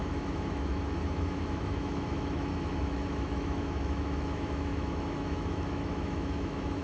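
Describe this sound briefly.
Metrobus transit bus idling at a stop, a steady low engine rumble with a constant hum.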